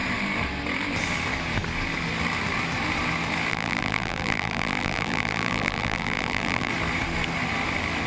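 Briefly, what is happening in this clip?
Enduro motorcycle engine running at a steady pitch as the bike rides a dirt trail, picked up by a camera mounted on the bike.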